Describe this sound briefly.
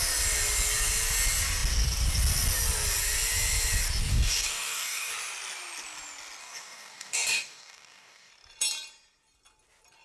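Corded angle grinder with a cut-off wheel cutting through a steel hinge piece, its motor pitch wavering as the wheel bites.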